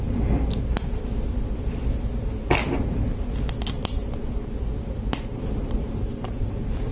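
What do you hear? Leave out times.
Plastic Lego pieces clicking and clattering as they are handled and pressed onto a large molded plastic boat hull, with irregular sharp clicks and a few short rattling scrapes among the loose parts.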